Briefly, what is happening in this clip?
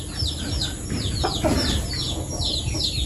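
Chickens clucking, with scattered louder pitched calls, over a continuous stream of rapid high chirping.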